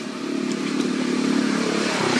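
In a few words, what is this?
engine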